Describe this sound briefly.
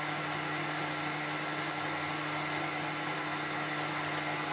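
Manual metal lathe running, a steady hum with a higher constant whine as the chuck spins and a tool bit turns a small rod.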